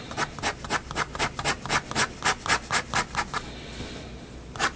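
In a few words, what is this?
pen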